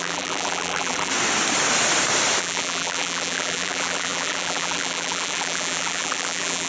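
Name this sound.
waterfall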